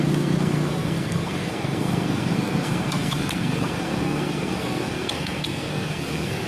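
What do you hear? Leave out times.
A steady low mechanical hum, like a motor running at a distance.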